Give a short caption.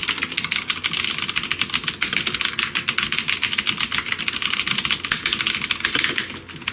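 Fast typing on a Havit HV-KB366L mechanical keyboard: a rapid, continuous clatter of key clicks, broken by a few brief pauses.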